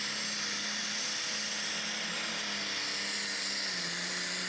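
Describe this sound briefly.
Turbocharged International pulling tractor's diesel engine at full throttle dragging a weight-transfer sled, its pitch sagging slightly under the load.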